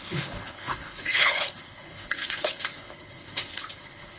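Rice being washed by hand in a small metal saucepan of water: a hand squeezing and stirring the grains, with short irregular splashes.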